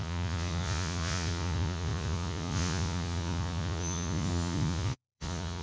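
Steady low drone of motor vehicle traffic, with an even background hiss. The sound cuts out completely for a moment about five seconds in.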